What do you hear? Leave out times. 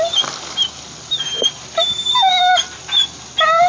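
A dog whining and whimpering while it hangs from a rope toy by its teeth.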